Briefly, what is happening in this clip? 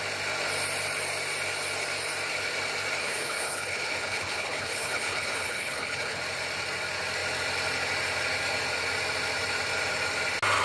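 Bench grinder running steadily with a low hum while an agate stone is held against its spinning grey wheel, a high hiss coming and going as the stone is worked.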